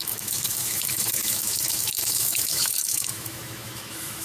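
Water running from a plastic tap on a PVC pipe and splattering onto bare dirt, with a crackle of drips and splashes. It cuts off suddenly about three seconds in.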